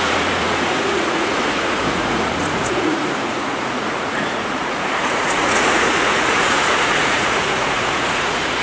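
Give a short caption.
Ocean surf washing against the shore, with wind on the microphone.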